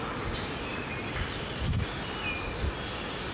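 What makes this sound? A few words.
birds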